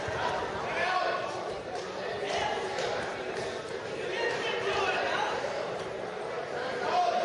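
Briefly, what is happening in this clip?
Spectators and coaches at a wrestling match calling out in short bursts in an echoing gym, with thuds of the wrestlers hitting the mat.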